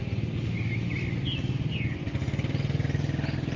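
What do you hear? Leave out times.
A Mazda 2 hatchback's petrol engine running steadily close by, a low even hum.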